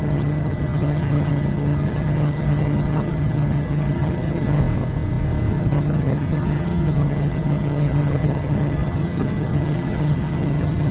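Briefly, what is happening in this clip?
FPV racing drone's motors and propellers running steadily in flight: a constant whir with a heavy low rumble and a few steady whining tones.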